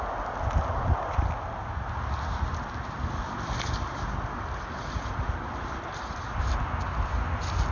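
Wind buffeting the microphone: an uneven, gusty low rumble under a steady hiss, with a brief click about three and a half seconds in.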